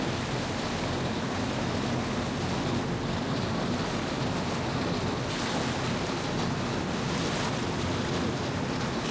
Duna River Ship Beach ZOOM0003
River Ship Beach
Ship, Peoples, beach, soundscape, field-recording, Humans, waves, Peaceful